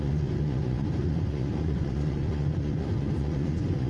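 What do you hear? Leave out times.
Steady low rumble inside the cabin of a Boeing 787-8 Dreamliner on final approach, the engine and airflow noise heard from a window seat over the wing.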